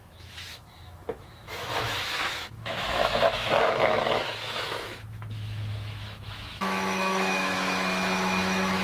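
A steel card scraper is drawn along the edge of a plywood tabletop in a series of uneven scraping strokes, shaving the edge banding flush. About six and a half seconds in, these give way abruptly to a corded random orbital sander running steadily on the plywood with an even motor hum.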